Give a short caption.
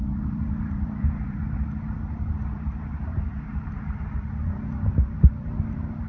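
Horse cantering on soft arena dirt, its hoofbeats heard as scattered dull knocks over a steady low hum.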